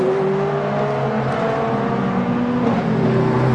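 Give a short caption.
Endurance racing cars, GTE cars and Le Mans prototypes, accelerating out of a corner one after another. Their engines rise in pitch and drop back at each upshift, several cars heard at once throughout.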